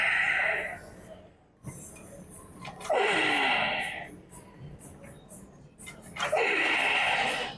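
A man's forceful exhalations, each with a falling voiced groan, three times about three and a half seconds apart: the effort breaths of repetitions on a seated leg curl machine.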